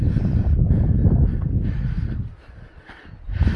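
Wind buffeting the microphone: a low, uneven rumble that drops away about two and a half seconds in and comes back just before the end.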